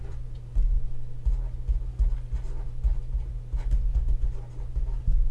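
A stylus writing on a tablet: soft, irregular scratching strokes of handwriting, over a low steady hum.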